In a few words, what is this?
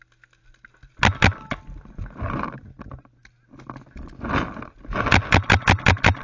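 paintball marker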